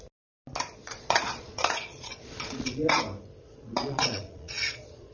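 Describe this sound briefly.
Steel spoon clinking and scraping against stainless steel as coarsely ground dill-fenugreek paste is scraped off into a steel bowl of flour: a scattered series of short clinks and scrapes.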